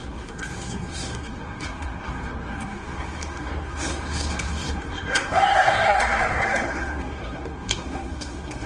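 A rooster crowing once, a single call of about a second and a half starting a little past the middle. Short scattered clicks and smacks of eating come before and after it.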